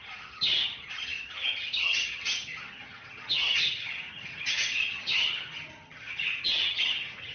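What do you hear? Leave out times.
Budgerigars chattering and squawking: a continuous run of short, harsh chirps and squawks.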